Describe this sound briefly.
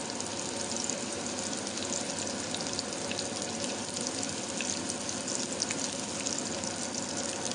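Sliced onions frying in oil in a metal pan, a steady sizzle.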